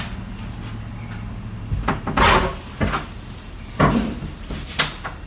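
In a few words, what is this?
knocks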